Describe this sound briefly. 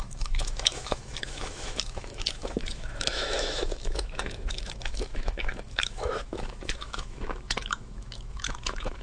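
Close-up chewing and biting of raw drunken shrimp, with many small crunching clicks of shell and wet mouth sounds. A steady low hum runs underneath.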